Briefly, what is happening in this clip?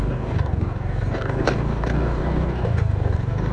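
Honda Vario scooter's single-cylinder engine running under load on a broken, rough road, its note rising and falling, with a few sharp knocks as the bike jolts over the bumps on worn-out shock absorbers.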